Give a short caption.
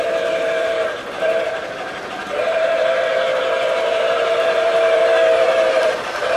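Model steam locomotive's onboard sound system blowing a steam whistle with two steady notes.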